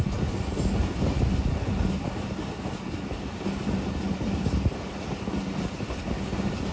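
Passenger train coach running at speed, heard at an open window: a steady rumble and clatter of steel wheels on the rails, with air rushing past.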